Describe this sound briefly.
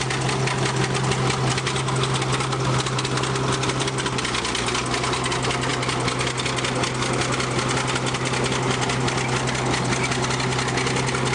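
Crawler bulldozer engine running steadily at constant speed, loud and close, with an unchanging low hum.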